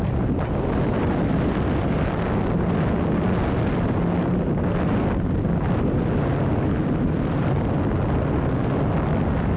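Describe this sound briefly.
Loud, steady roar of freefall wind buffeting the camera's microphone during a tandem skydive.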